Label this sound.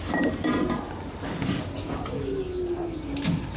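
bird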